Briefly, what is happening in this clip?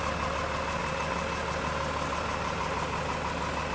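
Diesel engine of a 1988 Kenworth-badged Volkswagen 13.210 wrecker truck idling steadily.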